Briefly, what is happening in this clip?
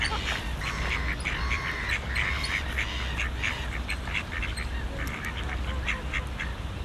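Ducks quacking, many short calls overlapping at an uneven pace, over a steady low rumble.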